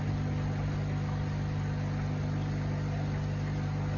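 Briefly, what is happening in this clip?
Aquarium aeration running steadily: a low, even hum with water bubbling and trickling as air rises through the tank.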